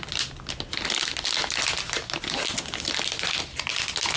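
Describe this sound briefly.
Thin clear plastic sleeve crinkling in the hands as a chisel is pulled out of it.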